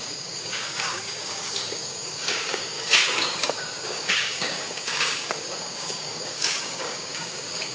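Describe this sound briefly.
Steady, high-pitched insect chorus.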